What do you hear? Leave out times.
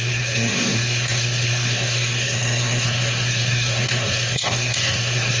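Steady hiss of a pot of water heating on the stove.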